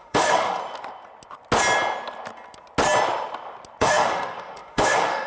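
Five 9mm pistol shots from a Glock 19 Gen 5, fired at a steady pace of about one a second, each followed by the ringing of a struck steel target.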